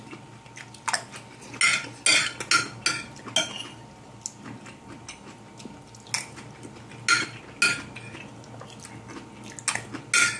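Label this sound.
spoon on plate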